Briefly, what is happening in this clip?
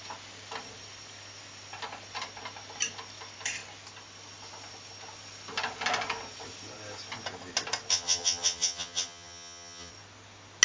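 A fork clicking and scraping against a metal pot as fried plantain slices are lifted out of the oil, over a faint sizzle of oil.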